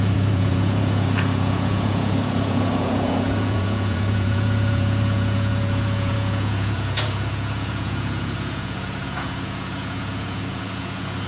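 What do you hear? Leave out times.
A 2018 Jeep JL Wrangler Rubicon Unlimited driving slowly past and into a garage.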